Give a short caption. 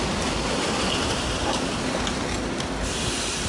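Heavy diesel earthmoving machinery running, with a low engine hum and scattered metallic knocks and clanks.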